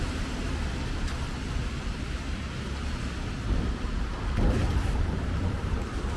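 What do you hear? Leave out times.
Traffic on a rain-wet city street: cars and a city bus passing with tyre hiss on the wet pavement over a steady low rumble.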